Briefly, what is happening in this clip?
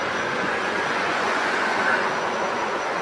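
Steady jet aircraft noise.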